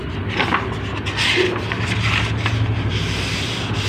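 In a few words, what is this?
horn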